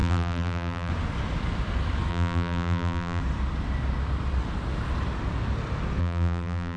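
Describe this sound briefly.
Street traffic.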